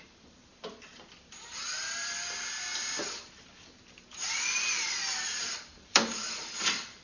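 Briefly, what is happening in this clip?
Cordless drill run in three short bursts, each time winding up to a steady whine and spinning down, opening up misaligned bolt holes in a plastic dirt-bike fender.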